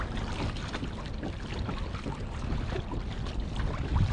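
Steady wind noise on the microphone, a low rumble, with water lapping and splashing faintly against the hull of a Hobie Outback kayak.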